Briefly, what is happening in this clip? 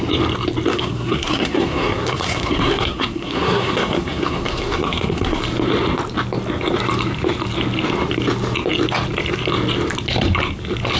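Close-miked chewing and biting of fried chicken sandwiches and french fries, with frequent irregular crunches and wet mouth sounds from two people eating.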